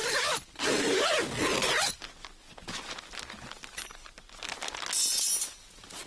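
A zipper on the rooftop tent's fabric window being pulled open in two long runs, the second louder, ending about two seconds in. Then quieter rustling of the tent's fabric cover, with a short sharp scrape about five seconds in.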